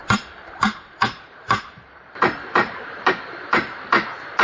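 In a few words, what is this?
chopping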